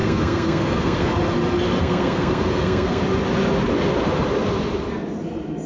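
London Underground tube train running along a station platform, a steady rumbling noise with a steady hum through it, dying away about five seconds in.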